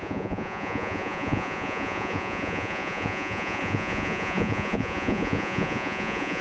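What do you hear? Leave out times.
A large vehicle's engine running steadily.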